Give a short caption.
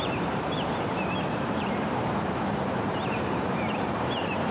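Steady outdoor background noise with a small bird chirping in two short runs of quick, squeaky notes.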